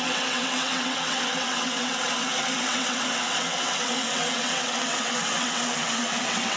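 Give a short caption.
Pulling tractor's engine running flat out under load as it drags the weight sled down the track. Its pitch climbs and wavers through the pull.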